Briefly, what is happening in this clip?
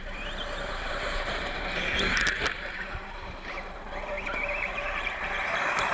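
Atomik MM450 RC motorcycle running on loose dirt: a high motor-and-drivetrain whine that rises and falls with the throttle.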